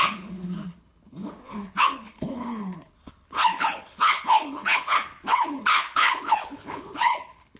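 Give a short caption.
Small dogs barking and growling during a play tug-of-war over a sock toy.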